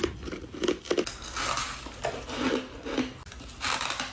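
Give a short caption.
Soft shaved ice being bitten and chewed close to the microphone.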